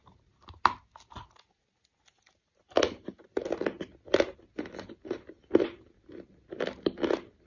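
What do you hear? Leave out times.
White calaba (edible clay) being bitten and chewed, a run of crisp crunches.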